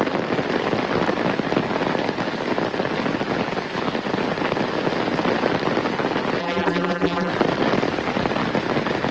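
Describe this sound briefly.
Heavy rain falling steadily: a dense, even hiss of countless drops striking surfaces.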